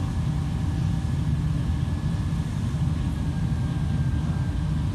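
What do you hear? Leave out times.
Steady low rumble of commercial kitchen ventilation fans and machinery.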